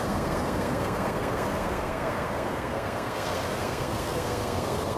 Qianzhouzi, 淡水區, New Taipei City - At the beach
On the beach, Sound of the waves
Zoom H2n MS+XY